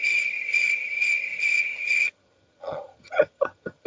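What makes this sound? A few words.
chirping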